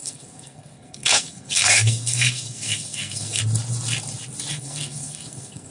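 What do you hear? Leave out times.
Dried, starch-coated soap shavings and curls being crushed and crumbled between the hands: a run of irregular dry crunches and crackles.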